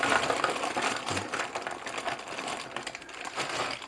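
Frozen thin chips (french fries) poured from a plastic bag onto a plate: a dense clatter of light clicks as they land, with the bag crinkling, dying away near the end.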